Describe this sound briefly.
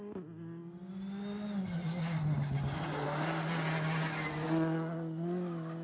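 Citroën C3 rally car's turbocharged four-cylinder engine running at a steady idle, blipped sharply a few times.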